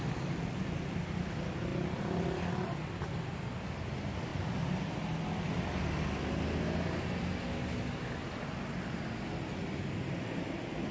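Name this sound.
traffic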